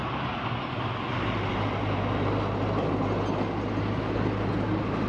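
B-double tanker truck passing along the highway: steady engine and tyre noise with a low hum.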